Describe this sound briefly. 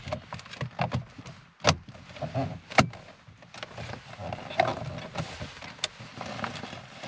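Plastic gear-lever surround trim on a Ford Mondeo Mk4 centre console being worked into place by hand. Scattered plastic clicks and rubbing.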